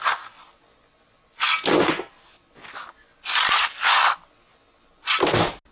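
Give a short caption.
Steel shovel scraping and chopping into hard, dry, powdery dirt in a string of short strokes.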